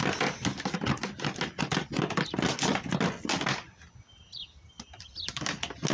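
Knife sawing and scraping at a water-filled object: a rapid run of scratchy clicks, several a second, that stops about three and a half seconds in and starts again near the end.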